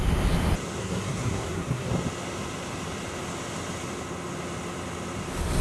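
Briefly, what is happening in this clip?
Wind buffeting the microphone over the steady running of a pressurised field sprayer's pump system.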